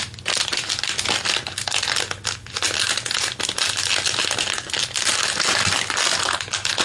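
Wrapper of a Donruss Optic football card pack being torn open and crinkled by hand: a dense run of crackles, loudest about three quarters of the way through, dying away near the end.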